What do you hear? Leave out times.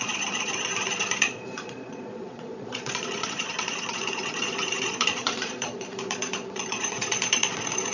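A metal fork beating instant coffee, sugar and water rapidly against a small ceramic bowl, whipping dalgona coffee by hand. It makes a fast, steady clicking and scraping.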